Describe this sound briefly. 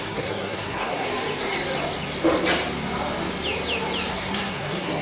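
Chalk writing on a blackboard: three sharp taps and faint scratching, with short high squeaks.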